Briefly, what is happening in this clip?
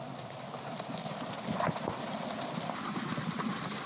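Horse's hoofbeats at a canter on turf, growing louder as it comes closer.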